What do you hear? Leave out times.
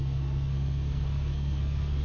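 2004 Subaru Impreza WRX STI's turbocharged flat-four engine running steadily under load.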